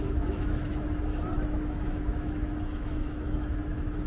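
City street ambience: a steady low traffic rumble with a constant mid-pitched hum running under it.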